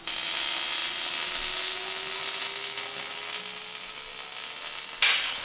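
MIG welder arc crackling steadily as a bead is laid on steel, with a brief sharper burst about five seconds in.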